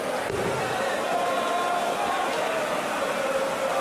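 A steel-tip dart striking a bristle dartboard, a single sharp thud about half a second in, over the steady murmur of an arena crowd.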